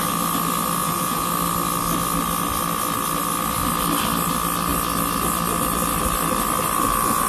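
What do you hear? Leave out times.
Airbrush compressor running with a steady whine and hum, under the hiss of air and paint spraying from the airbrush as it dusts on a grainy sand-blow coat.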